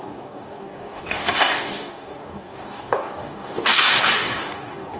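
Paperback picture book being handled: pages rustling and flipping, with a soft rustle early on, a small click about three seconds in, and a louder brief page swish about four seconds in.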